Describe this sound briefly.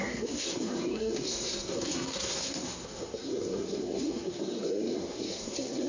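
A flock of fantail pigeons cooing, many low rolling coos overlapping without pause. A few brief sharp clicks and rustles cut in.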